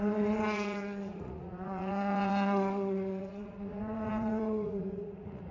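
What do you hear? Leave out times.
A stream of BTCC touring cars, with turbocharged 2.0-litre four-cylinder engines, passing one after another through a chicane.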